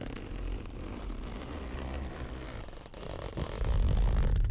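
Tent fabric rustling and swishing as the door flap is pulled open by hand, with heavy rubbing and bumping of the fabric against the microphone in the last second.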